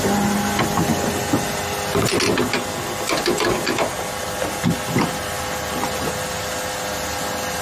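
Petrol pump at work: a low steady hum that stops about half a second in, then a quick run of mechanical clicks and clatters, with a couple of softer knocks after it.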